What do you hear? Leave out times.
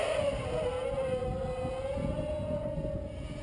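ZMR250 carbon-fibre mini quadcopter in flight, its four DYS 1806 2300kv motors spinning Gemfan 5x3 props: a steady, mosquito-like buzz whose pitch wavers slightly up and down.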